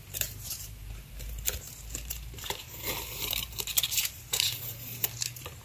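Washi tape being peeled off the edges of a watercolour card: faint, scattered crackling and ticking as the tape lifts away from the paper.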